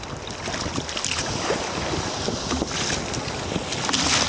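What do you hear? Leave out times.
Wind buffeting the microphone over the wash of choppy sea against a kayak's bow.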